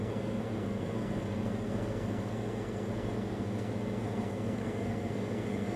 A. Juozapavičiaus pr., Kaunas, Lithuania - Old air conditioning unit
An old air conditioning unit, recorded with ZOOM H5.